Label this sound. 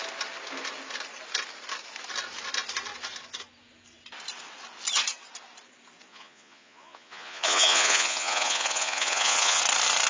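jackhammer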